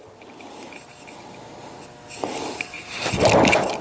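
A golf swing on an uphill lie: a quiet stretch, then a short rushing burst about three and a half seconds in as the club comes through and strikes the ball.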